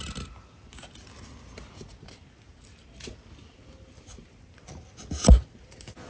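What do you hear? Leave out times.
An axe blade carving a point on a thin green stick: faint, intermittent scraping and shaving cuts.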